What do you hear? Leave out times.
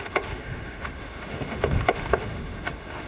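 Palette knife tapping and scraping on a palette while mixing paint.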